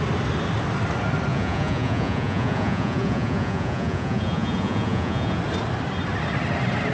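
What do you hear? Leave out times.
Dense, steady din of jammed road traffic: motorbike, auto-rickshaw, car and truck engines running together.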